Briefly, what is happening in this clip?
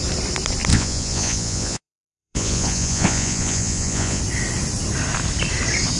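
Steady, high-pitched insect chorus.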